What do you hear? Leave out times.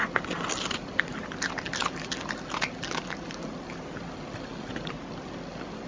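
Dog biting and chewing a chunk of carrot, with irregular crisp crunches.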